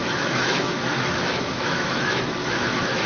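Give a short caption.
Brother direct-to-garment printer's print head carriage shuttling back and forth across the garment while printing: a steady mechanical run with an evenly repeating tick from each pass.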